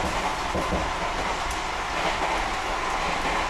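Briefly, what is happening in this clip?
Tobu 50050 series electric train running between stations, heard from inside motor car MoHa 52068: a steady running noise of wheels and motors, with a few clacks as the wheels pass rail joints.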